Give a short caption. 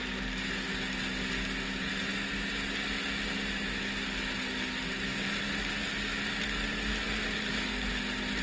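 Ski-Doo Renegade 1200 snowmobile's four-stroke three-cylinder engine running at steady high revs while cruising, with wind noise on the helmet microphone.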